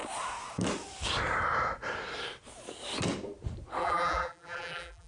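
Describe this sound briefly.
Hard, gasping breaths between barbell deadlift reps.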